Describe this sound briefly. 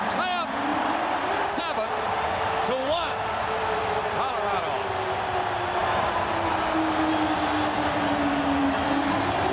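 Arena crowd cheering and roaring steadily after a home goal.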